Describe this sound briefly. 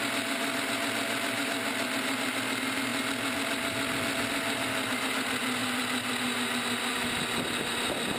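Axial Wraith 1/10-scale electric rock crawler's motor and geared drivetrain whining as the car drives over asphalt.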